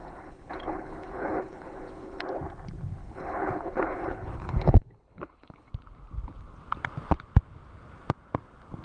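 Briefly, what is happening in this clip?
Sea water heard through an underwater camera: muffled swishing and bubbling with a steady hum.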